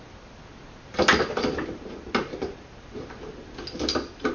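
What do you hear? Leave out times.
Metal clicks and clacks of the Atibal TPM quick-release scope mount being set onto the rifle's top rail and locked down.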